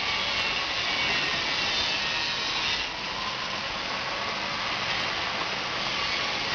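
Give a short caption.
Peanut and bean roasting oven machine running with a steady mechanical whir.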